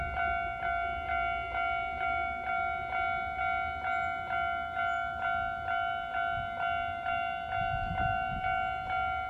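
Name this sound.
crossing bell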